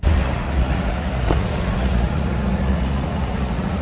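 Steady low rumble of road traffic, a motor vehicle's engine running close by, with one faint click about one and a half seconds in.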